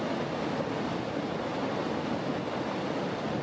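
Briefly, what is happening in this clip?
Mountain river rushing in whitewater over and between granite boulders, a steady, dense roar of water.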